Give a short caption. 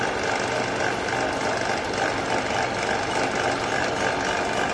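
United heavy-duty belt-driven lathe running with its four-jaw chuck spinning while a cutting tool turns a metal shaft, a steady, loud mechanical rattle and whir.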